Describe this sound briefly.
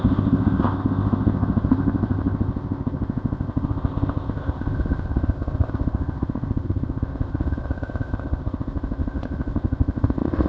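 Yamaha TT-R230 four-stroke single-cylinder dirt bike engine running under load on a rocky trail, heard from the rider's helmet.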